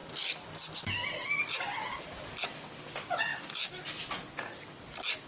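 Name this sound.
trowel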